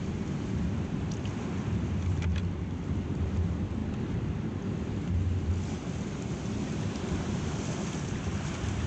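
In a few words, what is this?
wind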